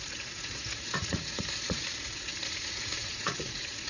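Chopped garlic sizzling in hot olive oil in a pan among seared oxtails, stirred with a wooden spatula that knocks lightly against the pan several times.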